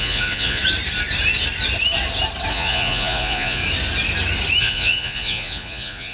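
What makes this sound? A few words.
birds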